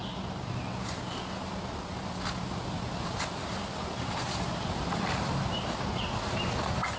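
Sharp clicks and knocks of metal poles being handled on a rooftop tent and roof rack, a few of them a second or so apart, over a steady low hum. Birds chirp briefly now and then.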